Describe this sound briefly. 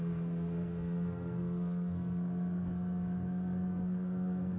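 Small outboard motor driving a dinghy across the water at speed, a steady drone.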